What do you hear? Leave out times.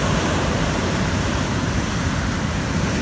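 Large ocean waves breaking and rushing up the beach in a steady roar.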